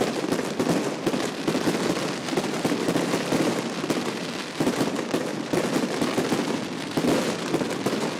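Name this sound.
fireworks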